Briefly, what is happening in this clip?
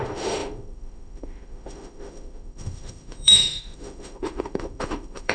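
Metal mould frames and cast aluminium pieces being handled.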